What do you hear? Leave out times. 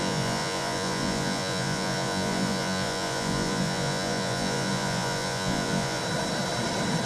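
Womb sound for calming babies: a steady whooshing rumble with a slow, even pulse running through its low end, like blood flow and heartbeat heard inside the uterus.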